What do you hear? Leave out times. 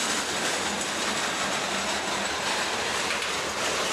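Covered hopper cars of a Norfolk Southern freight train rolling steadily past: steel wheels on rail, with rhythmic clickety-clack over the rail joints.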